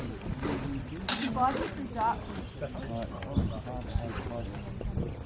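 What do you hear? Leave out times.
Rapier blades striking each other in a fencing bout.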